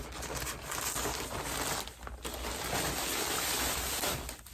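Frosted plastic clothing bag crinkling and rustling as it is handled and opened, in two stretches with a short pause about two seconds in.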